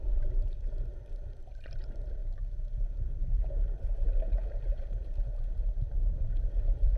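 Muffled underwater noise through a GoPro's sealed housing: a steady low rumble of water moving around the camera, with a couple of faint ticks about one and a half seconds in.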